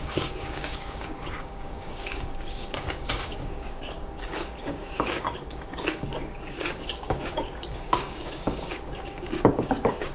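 Mealtime sounds: chopsticks and tableware clicking against plates, chewing, and milk poured from a carton into a glass. A louder rustle comes in near the end.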